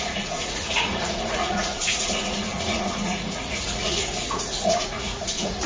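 Water running and splattering from a water filter housing into a plastic bucket as the housing is unscrewed with a plastic filter wrench, with a few sharp knocks.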